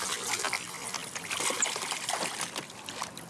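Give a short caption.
Spinning reel cranked and clicking as a hooked fish is played, with surges of splashing water against a small boat.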